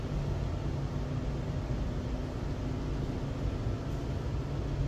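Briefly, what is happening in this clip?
Inside an R211A subway car: a steady low hum and rumble as the train comes into the station. There are a few low thuds.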